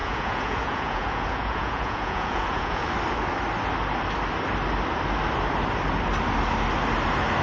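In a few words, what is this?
traffic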